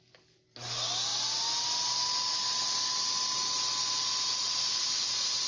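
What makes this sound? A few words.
paint sprayer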